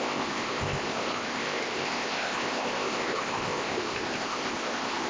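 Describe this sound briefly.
Shallow creek water running and trickling steadily over and between boulders.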